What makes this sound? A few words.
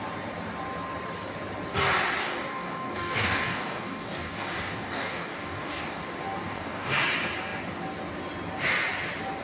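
machinery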